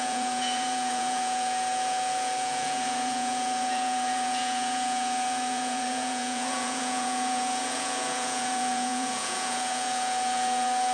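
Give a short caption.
Three-head CNC mortising machine at work, its router spindles giving a steady whine as the heads move over and cut into the clamped wooden parts. The level swells and eases a little as the heads move.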